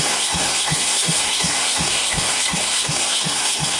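Volvo B4164T 1.6 L turbo four-cylinder engine turning over on its starter motor during a compression test of cylinder three, with an even pulse about three times a second. This cylinder reads 10 kg/cm², against 12 on the other cylinders.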